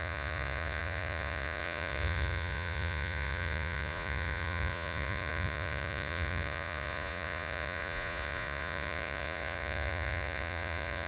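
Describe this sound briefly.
A small engine running steadily at a constant speed, its drone holding the same pitch throughout, with wind rumbling on the microphone in uneven low gusts.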